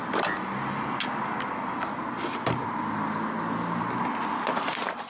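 A handful of sharp clicks from a screwdriver working at a car door's manual window winder handle, a second or more apart, over a steady background hiss. The sound cuts off shortly before the end.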